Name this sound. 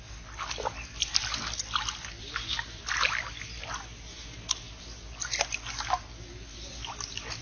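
water splashing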